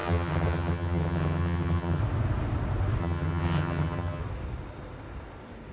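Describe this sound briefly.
Twin jet engines of a Boeing 787 at high thrust as the airliner runs down the runway on its takeoff roll.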